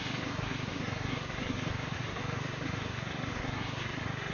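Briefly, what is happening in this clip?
Craftsman riding lawn mower's engine running steadily at a constant speed, with no revving.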